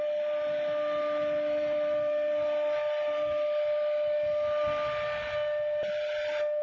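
CNC router spindle running at speed with a steady high whine, over the hiss of the bit cutting a relief carving into the wooden panel.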